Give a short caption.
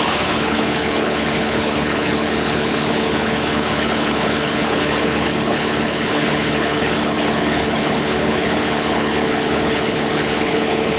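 Cessna 172 SkyHawk II's four-cylinder Lycoming engine and propeller droning steadily in cruise, heard from inside the cabin.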